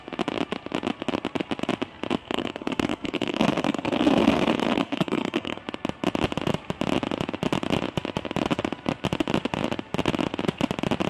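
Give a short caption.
Finale barrage of aerial fireworks: a dense, unbroken rapid crackle of bursts and bangs.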